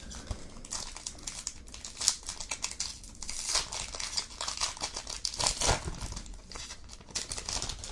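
Foil wrapper of a Pokémon card booster pack crinkling and tearing as it is peeled open by hand: a dense, crackly rustle that stops shortly before the end.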